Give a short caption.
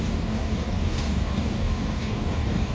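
Diesel bus heard from inside its cab at highway speed: a steady, loud engine and road rumble, with occasional short knocks and rattles from the cab.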